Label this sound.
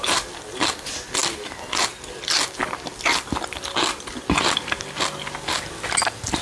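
chewing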